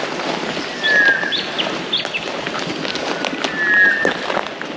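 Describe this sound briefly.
Footsteps through bush with sharp snaps and crackles.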